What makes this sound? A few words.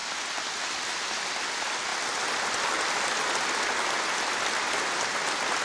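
audience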